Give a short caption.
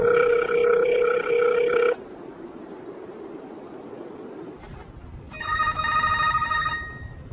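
Telephone ringing heard over the line as a call goes unanswered.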